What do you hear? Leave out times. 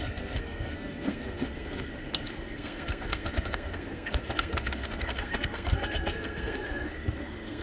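A kitchen knife scraping the scales off a fresh croaker fish on a wooden cutting board.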